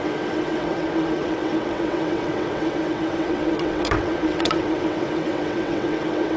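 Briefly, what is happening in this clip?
A steady low electrical-sounding hum, with a few sharp clicks.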